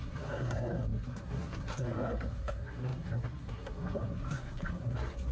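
Steady low rumble of the sportfishing boat's engine, with scattered clicks and knocks from gear and the deck.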